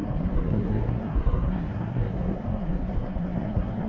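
Steady wind rush over the microphone and the constant drone of a Suzuki GSX-R600 sportbike's engine cruising at an even, moderate pace.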